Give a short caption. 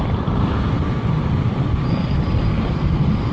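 Honda ADV150 scooter's single-cylinder engine running steadily under way, with a low, even road and traffic rumble.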